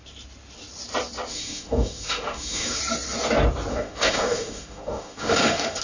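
Polishing fleece on a rod being worked through the bore of a rifle barrel: faint, uneven rubbing and scraping, with two sharp knocks about three quarters of the way in.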